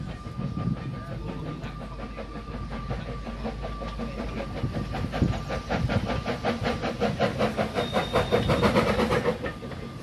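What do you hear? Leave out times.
Narrow-gauge steam locomotive working up a gradient into the station with its train, its exhaust chuffing in a steady rhythm with steam hiss, growing louder as it draws near and runs alongside.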